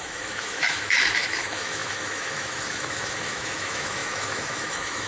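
Diced onions and curry paste sizzling steadily in hot oil in a pan, with a couple of brief sharp sounds about a second in.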